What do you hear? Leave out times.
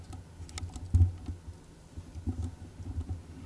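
Metal tongs clinking and scraping on an aluminium mess tin lid as the burning charcoal on top is lifted off.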